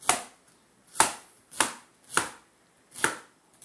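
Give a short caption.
Kitchen knife chopping through a pineapple onto a plastic cutting board.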